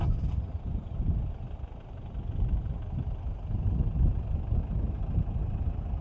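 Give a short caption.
A vehicle's engine running, with irregular low rumbling gusts of wind on the microphone and some voices in the background.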